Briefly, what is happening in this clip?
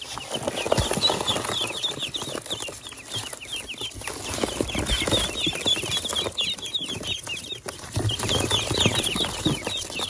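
Ducklings peeping.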